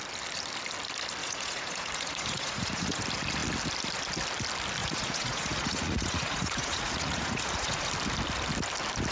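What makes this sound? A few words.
stream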